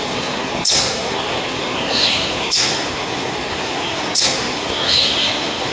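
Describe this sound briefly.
Eastern chipmunk giving its repeated chip call.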